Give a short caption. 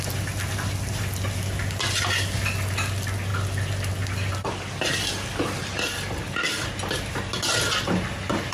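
Metal utensils clinking and scraping against a pan and plate, with scattered sharp clicks over a light frying sizzle.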